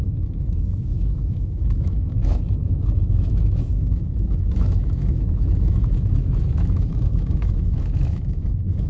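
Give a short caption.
Low, steady rumble of a moving vehicle's road and wind noise.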